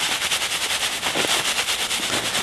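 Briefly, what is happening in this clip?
Dry straw being shaken out and dropped onto a tarp of clay lumps for a straw-and-clay daub mix.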